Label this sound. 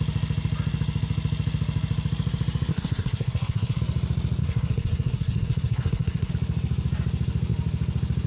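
scooter engine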